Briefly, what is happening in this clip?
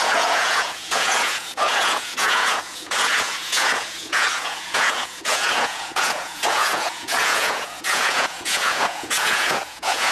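BestArc BTC500XP plasma cutter's hand torch cutting steel plate on a CNC table: a harsh, even hiss of the arc and air jet.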